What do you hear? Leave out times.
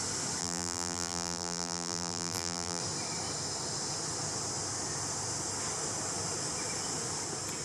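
Steady outdoor forest ambience dominated by a continuous high insect drone.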